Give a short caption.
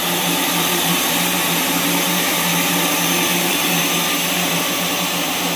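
Single jersey circular knitting machine running.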